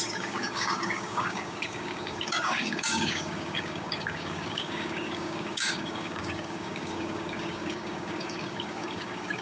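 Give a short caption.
Metal spatula scraping and clicking against a steel pan as thick beef and potato curry is stirred, the clicks scattered and irregular, with a faint steady hum underneath.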